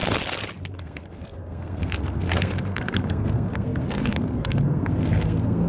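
Crackling and clicking handling noise as a phone is set down and adjusted in grass, then the low steady hum of a passing road vehicle's engine builds over the last few seconds.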